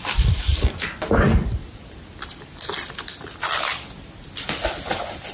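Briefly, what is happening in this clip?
Hands handling slime and plastic moulds.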